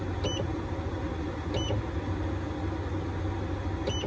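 Growatt MPPT charge controller giving three short high beeps as its display button is pressed, each press stepping the screen to the next reading.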